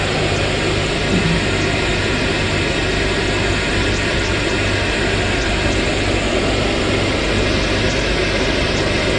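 Steady hiss of white noise with a faint low hum, unchanging throughout, from an instrumental transcommunication (ITC) noise apparatus running during a session: the noise in which spirit voices are supposed to appear, with no voice emerging.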